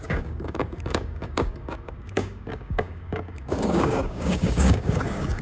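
Cardboard shipping box being handled and opened: a run of sharp knocks and taps on the cardboard, with a longer scraping rustle about three and a half to four and a half seconds in as the box comes open.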